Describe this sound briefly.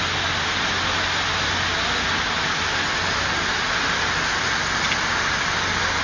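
Steady outdoor background noise: an even hiss over a constant low hum, with no distinct events.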